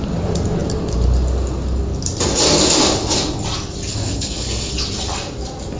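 Hand kneading and stirring a moist flattened-rice mixture (chuda chakuda) in a steel bowl: soft squishing with scattered light clicks and crackles. A short rushing hiss comes about two seconds in.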